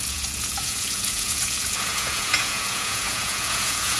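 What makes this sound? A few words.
frying pan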